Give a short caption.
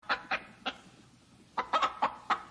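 Chicken clucking: runs of short, sharp clucks with brief pauses between the runs.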